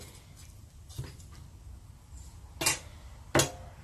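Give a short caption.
Knife and cutlery clinking and scraping against a plate or board at irregular intervals while the grilled steak is cut.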